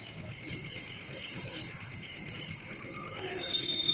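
Insect trilling: a high, steady pulsing at about fourteen pulses a second.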